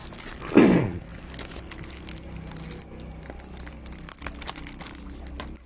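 Plastic parcel wrapping crinkling and rustling as it is handled. About half a second in, one short, loud sound falls steeply in pitch and stands out above the crinkling.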